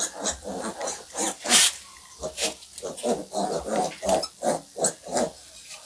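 Piglets grunting in quick, short bursts, with a sharp click about one and a half seconds in.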